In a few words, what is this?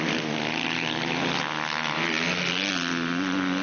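dirt bike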